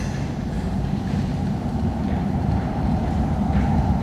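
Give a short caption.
Rumble of a BART train approaching through the subway tunnel, growing steadily louder.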